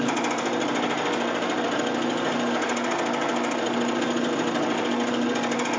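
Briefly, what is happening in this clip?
Milling machine running with a milling cutter skimming the sawn faces of a metal part clean: a steady machining hum at a constant pitch with cutting noise over it.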